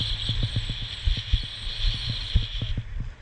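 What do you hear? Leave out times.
Wind buffeting the microphone of a skier's body-worn camera during a fast descent, a dense low rumble with irregular thumps.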